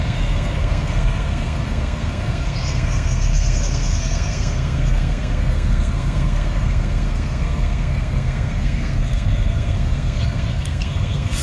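Open-air ambience dominated by a steady low rumble of wind on the microphone, with a short, high, rapid bird trill about three seconds in.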